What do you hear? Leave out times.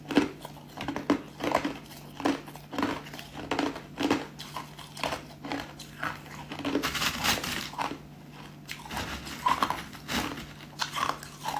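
Thin, flaky pieces of ice being bitten and chewed close up: a rapid, irregular series of crisp crunches, with a few louder bursts of crunching.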